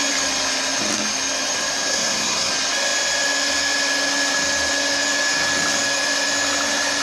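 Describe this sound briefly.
Electric hand mixer running steadily with a motor whine, its beaters whisking eggs, oil, butter and sugar into batter in a plastic bowl.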